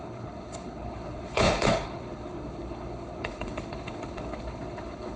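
Two sharp knocks about a quarter second apart from a laptop being handled, followed from about halfway through by a run of light clicks of laptop keys being pressed.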